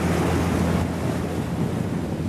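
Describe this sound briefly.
Water rushing past the bow of a sailing vessel moving through calm sea, mixed with wind buffeting the microphone.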